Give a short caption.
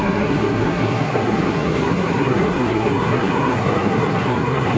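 Cabin noise inside a Boeing 747-400 on the ground.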